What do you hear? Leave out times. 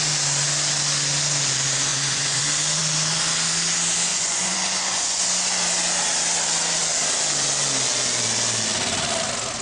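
Turbocharged diesel super farm tractor at full power pulling a sled: a steady, loud engine run with a strong rushing hiss on top. Its pitch holds through the pull.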